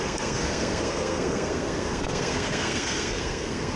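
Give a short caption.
Sea waves washing against a rocky shore, with wind buffeting the microphone.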